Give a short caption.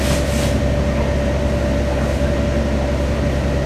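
Steady low drone of a trawler yacht's engine running at slow cruising speed, heard from on board.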